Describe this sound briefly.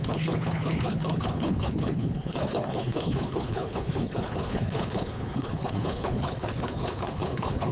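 Rapid clatter of a steel spoon and ladle against drinking glasses and a steel pot as cold coco is ladled and stirred, over a steady low rumble.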